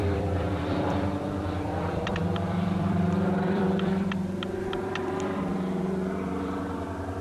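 Diamond DA42 twin-engine light aircraft flying overhead, its propeller engines giving a steady drone that eases off slightly as it passes. A few short sharp ticks sound over it.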